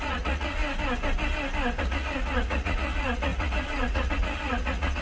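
Starter cranking a Honda Accord's four-cylinder engine slowly, in an even rhythm of about three strokes a second, without it starting. The engine is partially flooded with fuel, and the battery is weakening.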